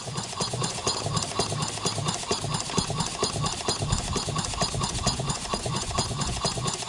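Small model steam engine running on compressed air, its exhaust chuffing in a rapid, even beat with mechanical clatter.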